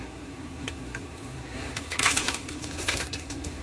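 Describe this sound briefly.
Plastic ration packaging being handled: scattered light clicks and crinkles.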